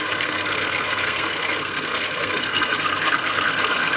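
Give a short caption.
Electric drill press running steadily, a machine whine made of several fixed tones.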